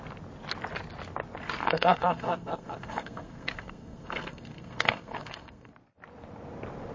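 Footsteps crunching and clicking on the loose stones of a rocky dry creek bed, in irregular steps. A brief warbling sound comes about two seconds in, and the sound drops out to near silence for a moment near the end.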